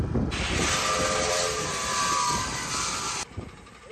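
Metal-cutting chop saw cutting through steel tube: a loud, harsh hiss with a steady whine as the blade bites in, cutting off abruptly about three and a half seconds in when the cut is finished.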